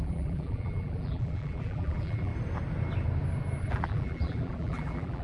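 Outdoor city ambience: a steady low rumble of street traffic, with scattered short high chirps and clicks over it.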